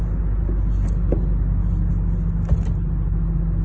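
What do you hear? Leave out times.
A steady low hum with a constant pitch, and a couple of faint clicks from a screwdriver turning a screw in the seat rail of a rowing machine.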